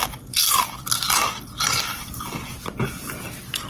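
Lay's Classic potato chip bitten and chewed: two loud, sharp crunches at the start and about half a second in, then a run of smaller crackling crunches that grow fainter as the chip is broken down.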